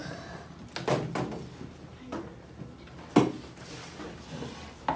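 A few sharp knocks and bumps in a classroom, the loudest about three and a half seconds in.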